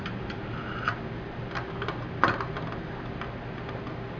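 Scattered small clicks and taps, the loudest about two and a half seconds in, as a Thermalright Venomous X heatsink's mounting plate and screws are handled and fitted onto a motherboard's mounting bracket.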